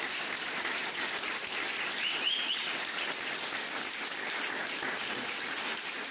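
A room of wedding guests applauding: dense, steady clapping, loud throughout.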